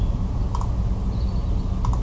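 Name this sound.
computer mouse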